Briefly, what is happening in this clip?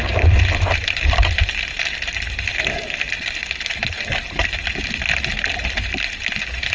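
Underwater sound picked up through an action-camera housing while a spearfisher swims: irregular muffled thumps and rumbles of water moving against the housing, scattered sharp clicks, and a steady high hiss.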